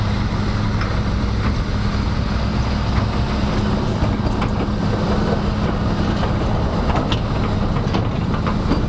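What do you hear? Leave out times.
Heavy earthmoving plant's diesel engine running with a steady low rumble.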